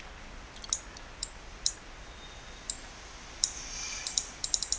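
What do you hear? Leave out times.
Computer mouse clicking.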